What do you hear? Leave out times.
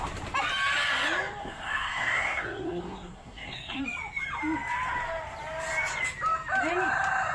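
Farmyard birds calling: hen-like clucks and a crowing call mixed with quick chirps and whistled, rising-and-falling calls of smaller birds.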